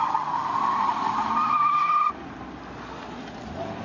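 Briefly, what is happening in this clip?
A Citroën 2CV's air-cooled two-cylinder engine revs up and down as the car weaves through a cone slalom on asphalt.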